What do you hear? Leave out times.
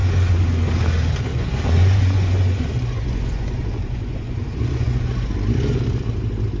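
Honda CBR600F inline-four engine running while riding, its pitch stepping and gliding up and down several times with gear changes and throttle.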